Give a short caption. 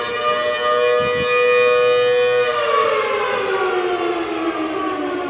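1960s W.S. Darley Model 2T dual-tone electric civil defense siren sounding a slow wail.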